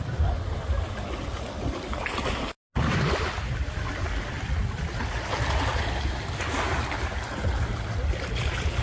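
Small waves lapping and washing over a pebble shore, with wind buffeting the microphone; the sound drops out for a moment about two and a half seconds in.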